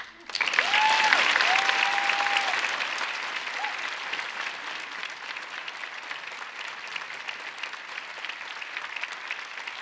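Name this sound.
applause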